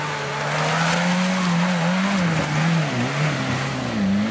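4WD engine working hard off-road, holding a steady high pitch that slowly rises. In the second half it swings up and down several times as the throttle is worked, over a steady rushing noise.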